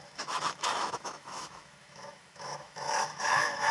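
Footsteps crunching through dry grass, leaves and twigs, an uneven run of rustling steps that quickens to about two or three a second in the second half.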